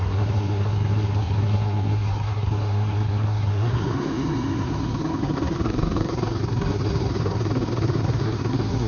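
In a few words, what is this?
drag car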